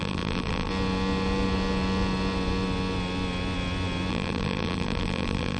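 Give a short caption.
Brushless 3000kV outrunner motor and propeller of a converted HobbyZone Champ ultra-micro RC plane, heard up close from a camera on the plane: a steady electric whine with several pitches stacked over a hiss.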